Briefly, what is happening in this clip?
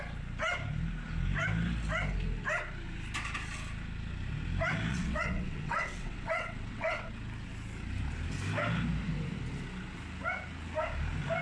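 A dog barking again and again in runs of quick barks, the loudest sound throughout. Underneath, the low, steady running of a Nissan Patrol's engine as the SUV moves slowly across the yard.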